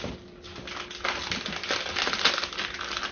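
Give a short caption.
Gift wrapping paper crinkling and rustling as it is unwrapped by hand, in irregular bursts with brief pauses.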